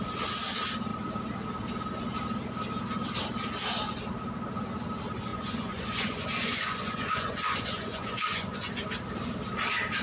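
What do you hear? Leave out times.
Hands scrubbing shampoo lather into a wet dog's coat in short, repeated wet swishes.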